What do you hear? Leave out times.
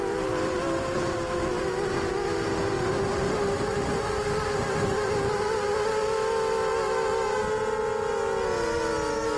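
Multirotor drone's electric motors and propellers whining as heard from its onboard camera, the pitch wavering up and down with throttle.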